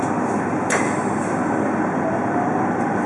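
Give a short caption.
Interior running noise of a JR Central 313 series electric train pulling away from a station, with the Toshiba IGBT-VVVF inverter and traction motors giving a faint whine that rises in pitch as it gathers speed.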